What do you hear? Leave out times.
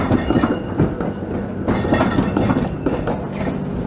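Toronto TTC CLRV streetcars running past on street track. Their steel wheels click and clatter over rail joints and crossings, with a steady city traffic background.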